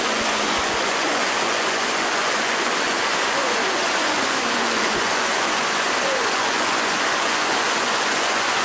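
Creek water running over rocks in small rapids: a steady, even rush of flowing water.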